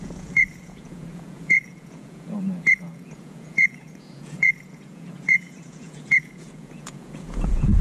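Duck whistle call blown in seven short, high peeps, about one a second. A rising rush of noise builds near the end.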